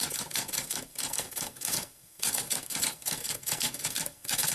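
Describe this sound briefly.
Typewriter typing.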